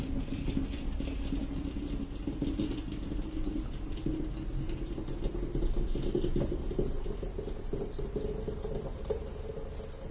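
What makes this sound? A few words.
pouring liquid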